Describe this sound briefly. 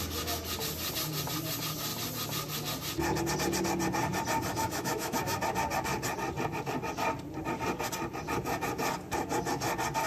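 Sandpaper rubbed by hand back and forth along a curved wooden table leg in quick scratchy strokes, wearing away the old finish.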